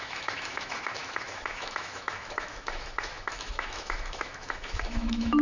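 Small audience clapping, the claps sharp and evenly timed at about four a second. About five and a half seconds in, a marimba-like mallet tune begins over it.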